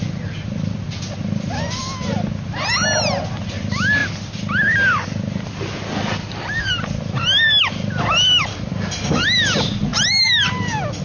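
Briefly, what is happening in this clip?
Newborn kittens mewing.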